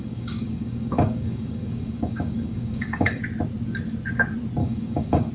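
Chunks of raw vegetables being placed by hand into a metal Bundt pan: scattered light knocks and taps, the loudest about a second in, over a steady low hum.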